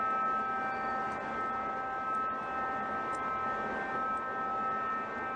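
Jet engine running steadily: a constant high whine of several pitches over a rushing roar.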